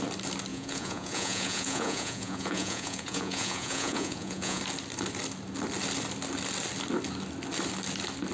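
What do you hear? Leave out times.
Dry chalk being crunched and chewed in the mouth: many irregular, crisp crunches one after another.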